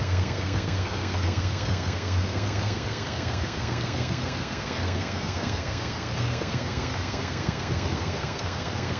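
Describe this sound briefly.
Steady rain falling on floodwater and the surrounding street, an even hiss with a low rumble beneath it.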